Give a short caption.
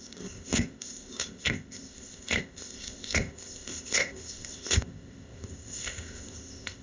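Fingers pressing into clear jelly slime in a tub.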